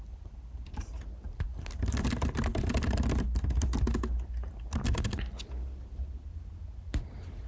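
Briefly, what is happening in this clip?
Computer keyboard typing in quick bursts of keystrokes with short pauses between them.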